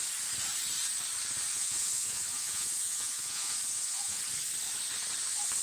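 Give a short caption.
Fireworks castle (castillo) burning: the lit fountains on its frames spray sparks with a steady, loud hiss.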